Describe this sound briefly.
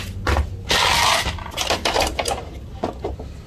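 Scattered light clicks and taps of plastic projector parts being handled with gloved hands.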